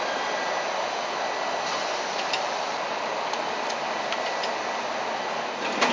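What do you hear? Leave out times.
Thimon film-hooding pallet packaging machine running: a steady mechanical whir and hiss.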